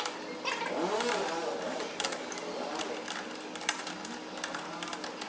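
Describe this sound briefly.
Metal clicks and clinks of a chuck key working the jaw screws of a lathe's four-jaw chuck as the jaws are closed onto a steel workpiece.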